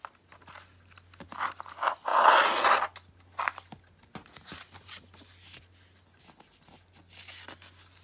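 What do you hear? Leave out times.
Disc packaging being handled by hand.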